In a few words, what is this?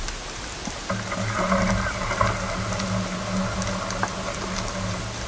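boat engine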